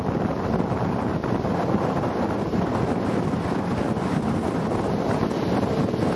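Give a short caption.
Wind buffeting the microphone on a speeding open motorboat, over the steady drone of the boat's engine and the rush of water.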